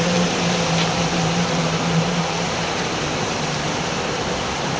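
Steady rush of a fast outgoing tidal current, with the low steady drone of a small boat's outboard motor running against the current, dipping for a moment midway.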